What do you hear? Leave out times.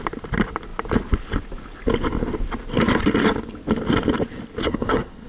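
Choppy waves slapping and splashing against a plastic sit-on-top kayak's hull in irregular knocks and splashes.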